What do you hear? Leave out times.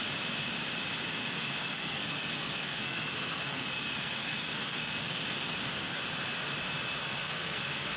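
F/A-18 Hornet's twin turbofan engines idling on the ground: a steady high whine over a low rumble.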